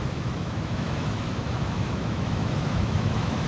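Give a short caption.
Storm waves crashing and breaking on rocks in a gale, a continuous loud roar of surf and spray, with strong wind buffeting the microphone.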